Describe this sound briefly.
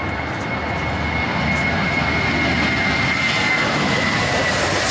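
Airbus A321 jet engines at takeoff thrust during the takeoff roll: a steady rushing roar that grows louder.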